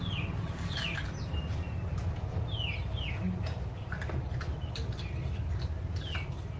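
Small birds chirping, each call a short falling note, heard several times. Close-up chewing and mouth clicks come from a man eating grilled pork, over a low steady hum.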